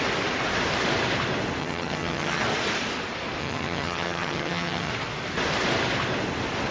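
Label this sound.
surf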